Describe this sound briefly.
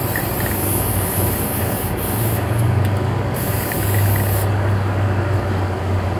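Aerosol spray-paint can hissing as paint is sprayed onto a panel, in long sprays broken by several short pauses.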